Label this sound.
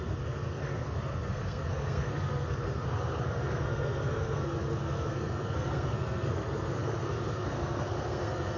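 diesel locomotive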